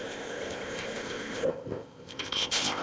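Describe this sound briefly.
Steel tow chains and hooks being handled on a tow truck's diamond-plate deck: scraping and clanking.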